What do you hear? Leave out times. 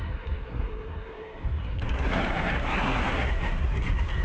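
Airbus A350's Rolls-Royce Trent XWB turbofans running at takeoff thrust, a loud low rumble as the airliner rolls and lifts off.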